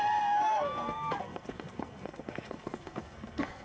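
Marching band brass and winds holding a loud sustained chord that cuts off about a second in, several parts falling in pitch as they release. After it come scattered irregular claps and clicks and a short shout near the end.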